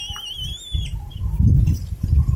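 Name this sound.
kite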